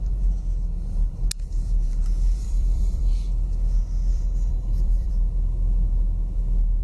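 Low, steady rumble of a car driving, heard inside its cabin, with one sharp click about a second in.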